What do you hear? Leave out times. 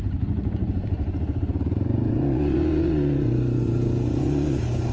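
Off-road vehicle engine running under throttle.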